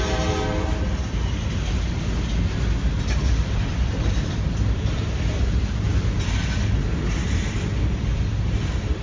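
Norfolk Southern freight train going by. Its locomotive horn chord cuts off about half a second in, leaving a steady low rumble of the train rolling past.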